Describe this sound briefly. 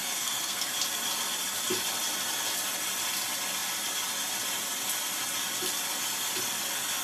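Handheld shower head spraying a steady stream of water onto a soaked T-shirt and into the tiled shower stall, a continuous hiss of running water.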